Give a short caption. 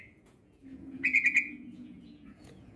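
Yellow-vented bulbul (trucukan) singing.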